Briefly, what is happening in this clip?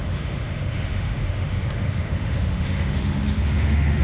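A motor vehicle passing.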